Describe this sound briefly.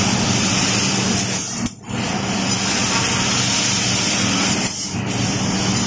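Fiber laser cutting machine cutting sheet steel: a steady loud hiss from the cutting head, with a low hum underneath.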